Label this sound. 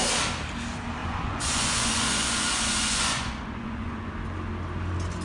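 spray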